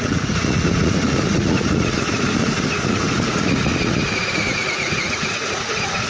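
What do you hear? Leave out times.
Radio-controlled rock crawler driving over rough ground.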